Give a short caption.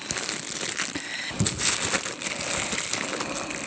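Plastic cling film crinkling and a bamboo sushi mat rustling as a potato roll is rolled up and pressed by hand.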